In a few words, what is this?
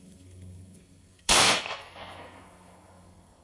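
pistol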